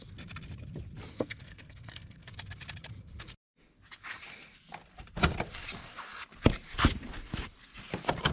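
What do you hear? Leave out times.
Gloved hands working a silicone intercooler charge pipe onto its fitting: scattered scraping, rubbing and short knocks.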